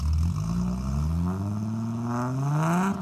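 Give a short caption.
Datsun 280Z engine free-revved over and over through a side-exit exhaust.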